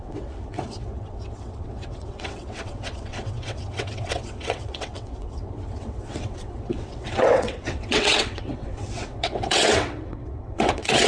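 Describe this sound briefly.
Parts and tools being handled around an engine bay during a spark plug job.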